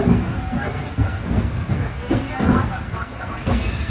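Moving LHB passenger coach heard at an open window: a steady rumble of wheels on the rails, broken by a few irregular sharp clacks as the wheels cross the track.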